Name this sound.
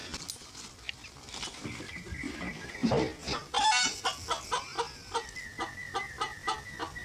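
rooster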